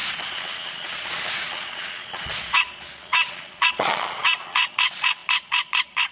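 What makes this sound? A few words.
tree frog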